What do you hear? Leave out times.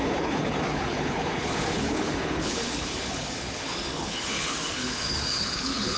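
R62A subway train moving on curved track.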